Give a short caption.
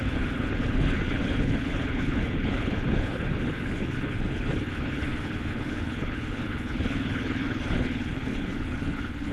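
Kawasaki KLE 500 parallel-twin dual-sport motorcycle engine running steadily under the rider while riding a rough gravel track.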